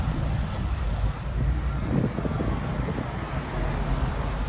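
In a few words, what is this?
traffic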